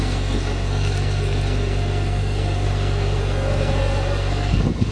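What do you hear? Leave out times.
Diesel engine driving a log truck's hydraulic knuckleboom loader, running steadily, its pitch dipping briefly several times as the hydraulics take load.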